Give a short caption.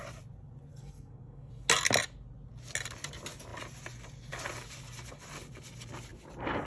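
Rustling, scraping and light knocks from handling a powder-coated PET transfer film.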